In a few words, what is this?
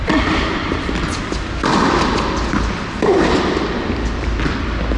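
tennis ball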